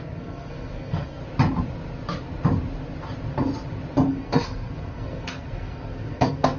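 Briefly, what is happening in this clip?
A spatula scraping and knocking against a wok while stir-frying sweet potato jelly.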